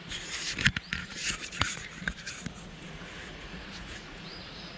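Handling noise as the camera is picked up and turned around: rustling and scraping with several sharp clicks over the first three seconds or so. Then faint woodland ambience, with a short bird call near the end.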